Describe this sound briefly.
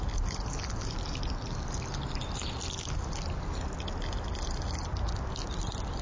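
Water pouring from a watering can's spout onto garden soil, with scattered splashes and drips.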